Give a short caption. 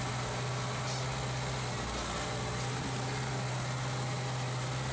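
Unimog diesel engine running steadily, heard from the cab.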